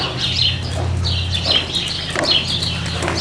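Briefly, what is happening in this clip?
Birds chirping rapidly and without pause, with a horse's hoofbeats on the arena's sand footing at a trot under them.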